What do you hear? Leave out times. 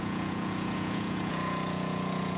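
Fire truck engine running steadily at the fire scene.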